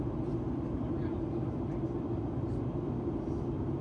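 Steady low rumble of cabin noise inside a Boeing 737-800 in flight: airflow over the fuselage and the CFM56-7B turbofan engines, heard through the cabin wall by the wing.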